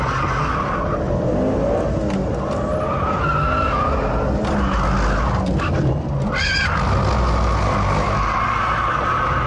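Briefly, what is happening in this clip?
Mitsubishi Lancer Evo IX's turbocharged four-cylinder engine running hard on and off the throttle, with tyres squealing again and again as the car slides around slalom cones on worn winter tyres.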